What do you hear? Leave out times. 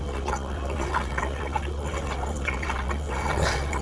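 A person chewing a bite of soft steak, with small scattered wet clicks over a low steady hum.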